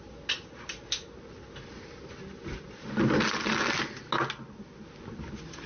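Small sharp clicks and a brief rustle from hands handling LEGO minifigure pieces and their plastic packaging: a quick run of clicks about half a second in, a rustle a little past the middle, then one more click.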